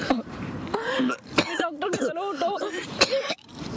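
Voices making wavering, pitched vocal sounds in short stretches that the recogniser did not turn into words, with a couple of sharp clicks in between.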